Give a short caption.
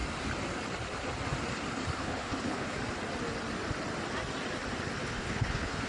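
Outdoor public-square ambience: a steady wash of noise with an uneven low rumble and faint, indistinct voices of people nearby.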